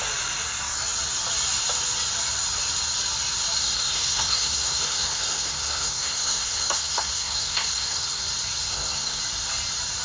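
Meat sizzling on a tabletop Korean barbecue grill, a steady hiss, with three light clicks of metal tongs on the grill a little past the middle.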